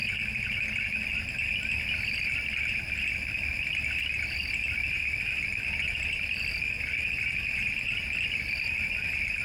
Soundscapes > Nature
Otra noche de grillos y ranas (Another night of crickets and frogs)
Otra noche de grillos y ranas cerca de la laguna, en La Matera, el 8 de abri de 2025, carca de las 11 y 43 pm. El registro fue realizado con ZOOM H6, usando la cápsula MS (Mid-Side). Luego fue editado con Audacity 3.7.3. Another night of crickets and frogs near the lagoon, in La Matera, on April 8, 2025, around 11:43 pm. The recording was carried out with ZOOM H6, using the MS (Mid-Side) capsule. It was then edited with Audacity 3.7.3. Hay en el corazón humano una generación perpetua de pasiones; de suerte, que la ruina de una es casi siempre el principio de otra. Reflexiones o sentencias y máximas morales de M. el duque de La Rochefoucauld (1824) - Narciso Alvaro. Reflexión: Retrata al corazón -metáfora del alma humana- como un hervidero perpetuo, un manantial que no cesa de brotar deseos, afectos, apegos, envidias o esperanzas, en un ciclo sin descanso ni redención… La pasión, en esta sentencia, no se extingue, solo se transforma.
Environment, Abasto, Nature, Crickets, Night, Ranas, Ambience, Laguna, Cricket, Birds, Lagoon, Frogs